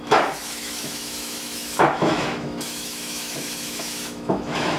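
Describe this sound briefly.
Aerosol butter cooking spray hissing in long bursts into a ceramic soufflé dish to grease it, broken by short pauses with a few brief knocks and clinks as the dish is handled. A steady low hum runs underneath.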